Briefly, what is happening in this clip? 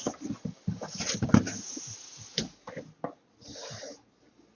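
Cardboard shipping case being opened and handled, with boxes of trading cards slid and lifted out of it: irregular bursts of cardboard scraping, rustling and knocking.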